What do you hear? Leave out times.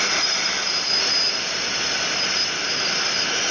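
Aircraft jet turbine running.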